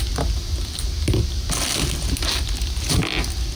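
Clear plastic wrapping of squishy toys crinkling and rustling as they are handled, in a few short bursts, the loudest about three seconds in.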